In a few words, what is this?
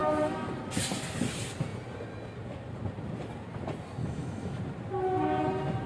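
train horn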